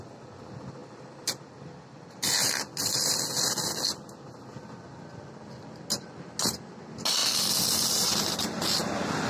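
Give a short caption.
Stick (MMA) arc welding with an inverter welder.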